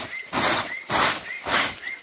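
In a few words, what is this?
broom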